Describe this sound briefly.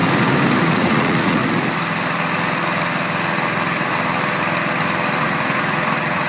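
Gasoline-engine inflator fan running steadily at high speed, blowing cold air into a hot air balloon envelope during cold inflation.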